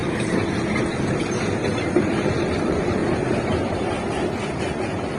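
Dump truck's diesel engine running steadily as the truck approaches along the road.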